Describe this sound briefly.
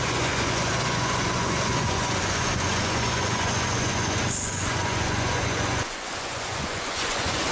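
Small motor scooter engine running steadily under heavy wind noise on the microphone.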